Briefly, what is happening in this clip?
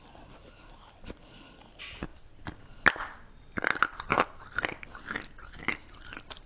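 Close-miked chewing and biting of brittle slate bar, a dense run of sharp, dry crunches with each bite and chew.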